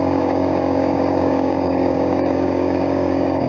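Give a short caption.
Quad (ATV) engine running steadily while riding.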